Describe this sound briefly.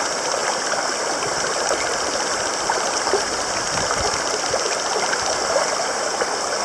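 Clear, rocky mountain stream flowing over stones, a steady even rush of water. Over it runs a steady high-pitched hiss.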